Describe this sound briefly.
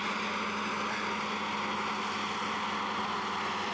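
Torum combine harvesters threshing wheat, with a tractor and grain cart alongside: a steady engine and machinery drone.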